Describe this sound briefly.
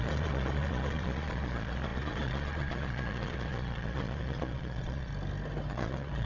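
Heavy earthmoving machine's diesel engine running steadily, with a few faint clanks.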